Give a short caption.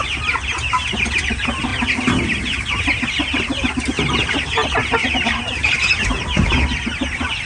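A flock of chickens, many of them young birds, clucking and cheeping continuously, with many short high calls overlapping.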